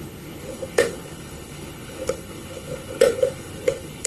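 Lock pick and tension tool clicking inside a brass Ilco pin-tumbler cylinder as spool pins are worked: a handful of short sharp clicks, the loudest about a second in and just past three seconds, with smaller ones near the end.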